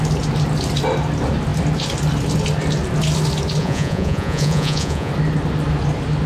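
Water running from a garden hose and splashing over a wet dog's coat and onto a tiled floor as shampoo is rinsed out, with a steady low hum beneath.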